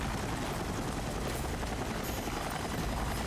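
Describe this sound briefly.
Helicopter flying past, its rotor and engine running steadily.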